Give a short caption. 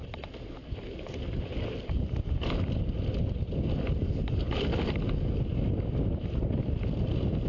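Wind buffeting a helmet-mounted camera's microphone over the rumble and rattle of a mountain bike running fast down a dirt trail, with a few sharp knocks along the way.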